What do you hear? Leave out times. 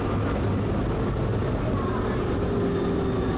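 Innovia APM 256 rubber-tyred automated train running between stations: a steady rumble of its tyres on the concrete guideway.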